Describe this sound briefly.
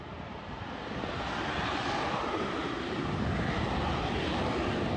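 Fighter jet engine running at high power on the runway.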